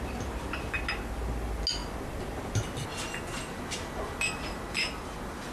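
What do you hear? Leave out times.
Forks clinking on plates and tea glasses being set down at a table: about six scattered, ringing clinks.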